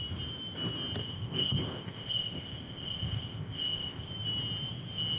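Chorus of insects in the field, shrilling steadily at several high pitches at once, pulsing about once a second.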